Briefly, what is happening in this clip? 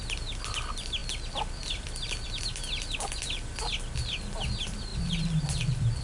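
Chicks peeping continuously in rapid, short, downward-sliding notes, with a hen clucking now and then.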